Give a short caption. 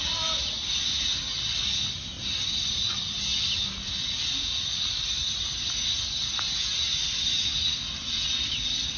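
Steady high-pitched insect chorus, an unbroken buzzing drone.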